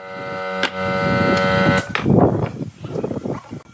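An electric power tool motor running with a steady whine that cuts off abruptly about halfway through. It is followed by irregular knocks and scrapes.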